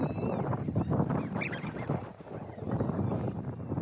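Short, high-pitched shouts and squeals from people sledding, over a continuous rough rushing noise.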